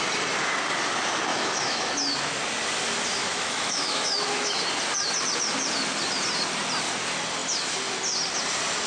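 Swinhoe's white-eyes calling: short, thin, high chirps that slur downward, coming in quick clusters, thickest around the middle, over a steady background rush.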